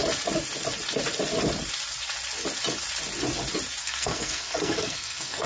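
Vegetables frying in olive oil in a hot cast-iron skillet, a steady sizzle. Over it come irregular clatters of utensils being rummaged through in a kitchen drawer.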